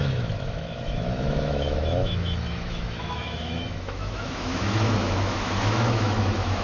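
Modified car engines exhausting as the cars pull away: a rev rises and falls right at the start, the engines then run at low revs, and over the last few seconds the exhaust grows louder and rougher as a car accelerates.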